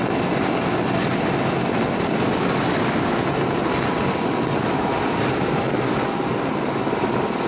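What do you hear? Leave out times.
Can-Am Ryker three-wheeler cruising along a road: a steady mix of engine and road noise.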